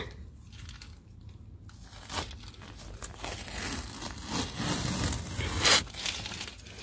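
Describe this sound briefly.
Blue painter's masking tape being peeled off a boat hull by hand.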